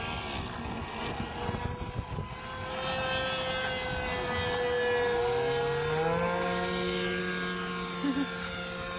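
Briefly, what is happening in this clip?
Radio-controlled Skylark model airplane's engine and propeller running in flight as a steady, high whine.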